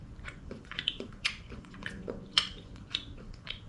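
A person chewing a Caramello Koala, milk chocolate with a caramel centre, close to the microphone: irregular small mouth clicks, a few a second.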